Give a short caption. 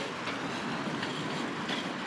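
Moscow trams running on street track: a steady rolling rumble of wheels on rail, with repeated clicks and rattles over the rail joints.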